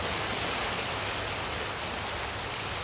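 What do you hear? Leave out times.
Sea waves washing against shoreline rocks.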